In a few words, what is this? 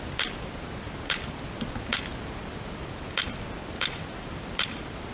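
air pistol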